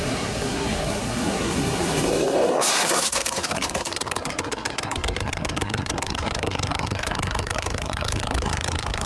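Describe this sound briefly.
Helicopter cabin noise: engine and rotor running steadily, with a constant whine over a low throb.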